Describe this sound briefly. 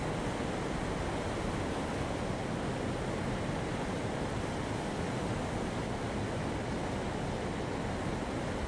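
Water rushing steadily through the open spillway gates of the Tungabhadra dam and churning below them, released because the reservoir is full.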